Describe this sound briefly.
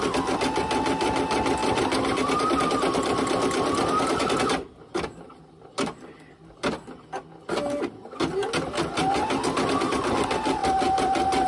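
Brother PE800 embroidery machine stitching a design at speed: a fast, steady needle chatter under a motor whine that steps up and down in pitch as the hoop moves.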